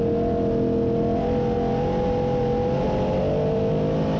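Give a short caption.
358 small-block V8 of a dirt Modified race car at racing speed, heard from inside the cockpit.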